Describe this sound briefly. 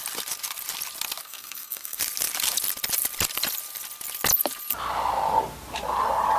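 Scratchy rustling and scraping with frequent sharp clicks and knocks as wood shavings and cardboard are cleared out of a wooden chicken brooder.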